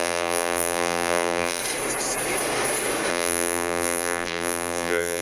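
Subway train noise in a station: a loud, steady din of wheels on rails with high squealing, cut off suddenly at the end.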